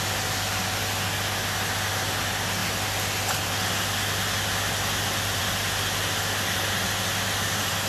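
Steady low electrical hum under a constant even hiss, typical of the pump and aeration running on a koi tank.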